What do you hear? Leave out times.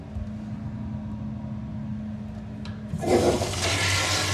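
Toilet flushing.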